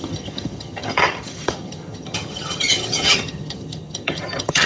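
Metal utensils and a toaster-oven rack clinking against a ceramic plate as a small pizza is lifted out of the oven. There are light scrapes and clicks, then one loud clatter just before the end.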